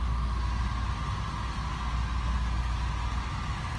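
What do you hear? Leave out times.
HO-scale model trains running on a layout, with a steady low hum.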